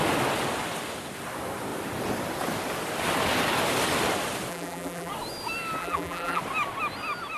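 Surf breaking and washing up a sandy beach, swelling twice. From about five and a half seconds in, a bird calls over the surf in a quick series of short chirps, and the sound fades out near the end.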